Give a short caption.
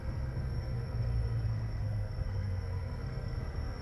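Bombardier Challenger 350 business jet's Honeywell HTF7350 turbofan engines running: a steady deep rumble with constant high-pitched whines over it.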